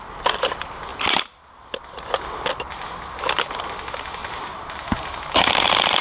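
Airsoft electric rifle firing a rapid full-auto burst of sharp clicking shots, lasting under a second, near the end. Two shorter clusters of sharp cracks come earlier, about a second in and again about three and a half seconds in.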